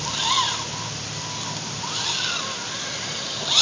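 Radio-controlled rock crawler's electric motor and gears whining in short throttle bursts, each rising then falling in pitch, as it creeps down a rock face. A sharp knock near the end as it reaches the bottom.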